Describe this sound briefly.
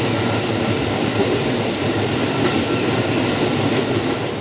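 JR East 205 series electric train running along the line, with steady wheel-on-rail noise and a few sharp clicks over the rails.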